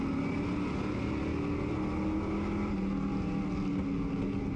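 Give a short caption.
Chevy Silverado pro race truck's engine at racing speed, heard from inside the cab.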